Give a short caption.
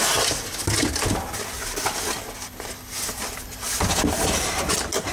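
Cardboard packaging being handled: a carton's inner cardboard pieces and a small box slid and lifted out, with rustling and scraping and a few sharp knocks.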